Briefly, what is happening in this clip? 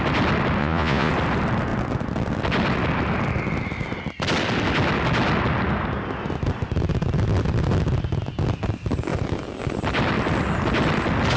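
Fireworks display: a continuous barrage of shells bursting, booming and crackling, with a few short falling whistles among the bursts.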